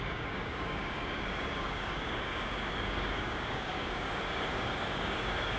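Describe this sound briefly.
Keio Line electric train running at the platform of an underground station: a continuous rumble with a steady high whine.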